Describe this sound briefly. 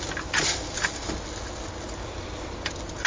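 Scattered metallic clinks, taps and knocks from a small tin-can wood-burning stove being handled, a few with a brief ring, with quiet stretches between.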